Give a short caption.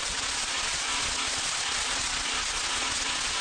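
RNLI inshore lifeboat's outboard engines running slowly as it pulls away from the pontoon, over a hiss of water.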